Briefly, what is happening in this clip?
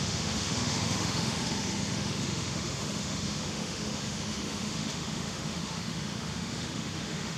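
Steady background noise: a continuous low rumble with an even hiss over it and no distinct events.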